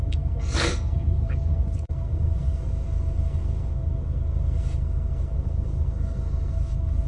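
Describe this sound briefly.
Steady low rumble of a car's cabin from a passenger seat, with a faint steady hum.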